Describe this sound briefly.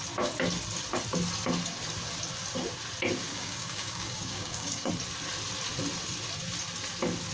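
Sliced onions sizzling steadily in hot oil in a non-stick frying pan, stirred with a wooden spatula that knocks and scrapes against the pan at irregular moments.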